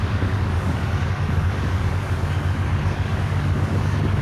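Diesel locomotive of the Thai GEK class running with a steady low engine drone while coupling up cement wagons.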